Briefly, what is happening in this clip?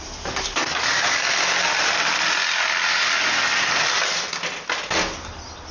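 Cordless reciprocating saw cutting through an old French door frame in two runs.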